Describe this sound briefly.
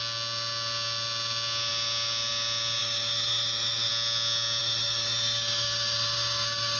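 Steady electric-shaver buzz running without a break at an even pitch and level.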